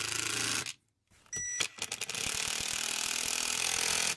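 Cordless drill-driver running in two spells, driving coarse screws into a chainsaw's handle. The first spell stops about a second in; the second starts shortly after and runs about three seconds before cutting off near the end.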